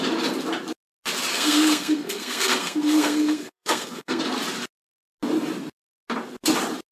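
Rummaging and handling noises, with things being moved about and knocked against each other as someone searches for a ruler, along with a faint indistinct voice; the sound cuts in and out in short stretches with dead silence between.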